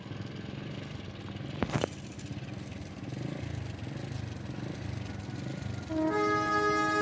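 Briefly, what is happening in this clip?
Passenger train hauled by a diesel locomotive approaching, its engine and wheels rumbling louder as it nears.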